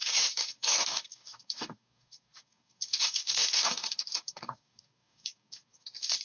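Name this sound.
card pack wrapper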